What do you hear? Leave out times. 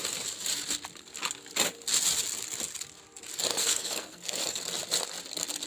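Thin plastic shopping bag rustling and crinkling as a hand rummages inside it, with foil snack packets crackling against each other. It comes in bursts with short pauses.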